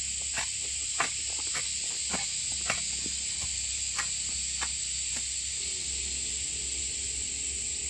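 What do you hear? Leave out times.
Steady high-pitched insect chorus.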